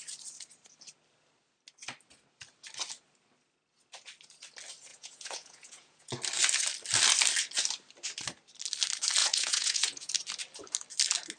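A Disney Lorcana booster pack's plastic wrapper crinkling and being torn open, in scattered crackles that become louder, denser rustling about five and a half seconds in.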